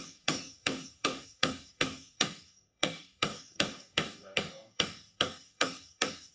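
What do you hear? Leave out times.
Hammer driving an oak dowel peg into a drawbore mortise and tenon joint: a few spaced blows.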